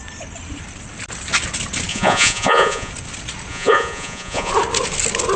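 Street dogs barking at one another in a standoff: a few sharp barks about two seconds in, the loudest just after, another near four seconds, then a run of quieter barks.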